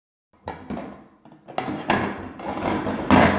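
BOJ professional crank can opener cutting through the lid of a large tin can: irregular bursts of metal scraping as the handle is turned. The cutting starts about half a second in and grows louder, with the loudest crunch near the end as the cut nears completion.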